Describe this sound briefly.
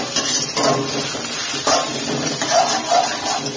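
Sliced onion and garlic sizzling in oil in a wok, with a metal spatula scraping and knocking against the pan as they are stirred.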